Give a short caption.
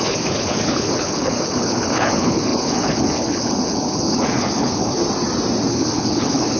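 Steady, high-pitched chorus of insects singing without a break, the loudest sound throughout.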